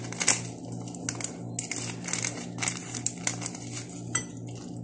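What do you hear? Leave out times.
A utensil clinking and scraping against a dish while drained instant noodles are stirred together with their sauce, in irregular clatters, over a faint steady low hum.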